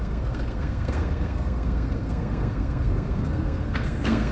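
Steady low rumble of a hand-pulled rickshaw rolling along a paved street, with a brief loud rustle about four seconds in.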